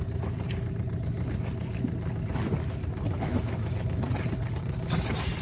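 Boat engine running steadily, a low even drone with no rise or fall in speed.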